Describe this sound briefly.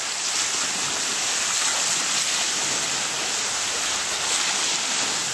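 Loud, steady rush of surf and wind at the water's edge, with wind buffeting the microphone.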